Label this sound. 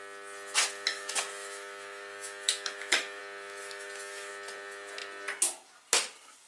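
welder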